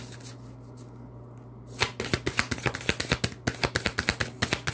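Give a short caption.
A deck of affirmation cards being shuffled by hand. A few single card snaps come first.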